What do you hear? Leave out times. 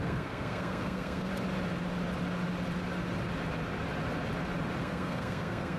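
Car interior noise while cruising on a highway: a steady drone of engine and tyre noise with a constant low hum.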